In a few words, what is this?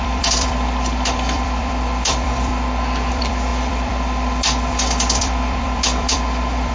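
lathe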